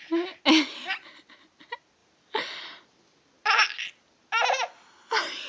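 Baby laughing in a string of short high-pitched bursts mixed with breathy laughs.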